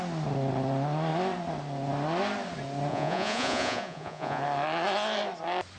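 Renault Clio rally car's engine revving as the car pulls away on a muddy gravel stage, its revs rising and falling repeatedly, about once a second. It cuts off suddenly near the end, leaving a lower, steadier hum.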